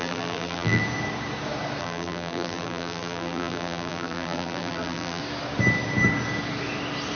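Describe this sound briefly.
Electric 1/10-scale RC touring cars running laps, their motors making faint whines that rise and fall as they pass.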